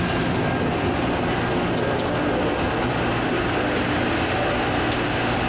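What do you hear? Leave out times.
Denver International Airport's rubber-tyred automated people-mover train running at speed through its tunnel, heard from inside the car.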